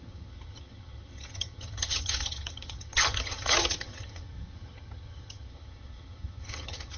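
Foil wrapper of a Panini Select basketball card pack being torn open and crinkled by hand. The crinkling starts about one and a half seconds in, with two loud, sharp rips a little over two and a half seconds in.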